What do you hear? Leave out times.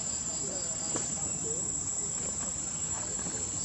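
Insect chorus: a steady high-pitched drone.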